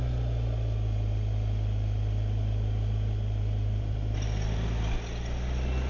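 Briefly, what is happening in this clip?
Motorcycle engine running steadily at road speed with a haze of wind and road noise.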